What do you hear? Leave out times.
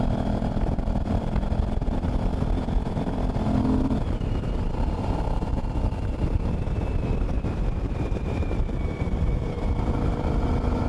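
Motorcycle engine running while riding along a road, with heavy wind rush on the camera microphone.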